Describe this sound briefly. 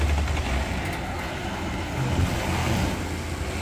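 Chevrolet Blazer RS engine idling with a steady low hum as the SUV creeps slowly back and forth, with a few brief louder bursts of sound.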